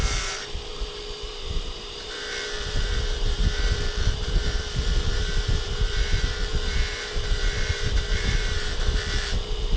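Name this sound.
polishing wheel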